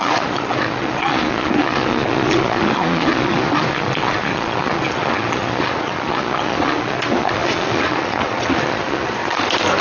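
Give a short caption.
Close-miked eating sounds: chewing and mouth smacks of someone eating spicy Thai papaya salad with rice noodles and seafood by hand.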